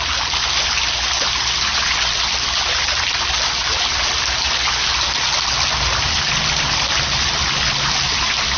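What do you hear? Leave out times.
Water spraying from a fountain and falling back as a steady splash and patter of droplets.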